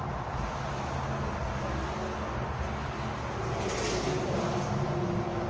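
Steady rumble of road traffic, with a brighter hiss swelling briefly about three and a half seconds in, like a vehicle going past.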